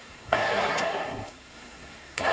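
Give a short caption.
A hand-held turning tool scraping and cutting the face of a spinning jackfruit-wood blank on a lathe: a steady rasping hiss with many short breaks where the tool lifts.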